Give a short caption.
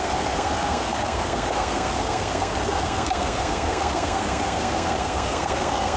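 Pond water rushing steadily out through a breach opened in a beaver dam, a small torrent pouring over the sticks and mud as the beaver pond drains.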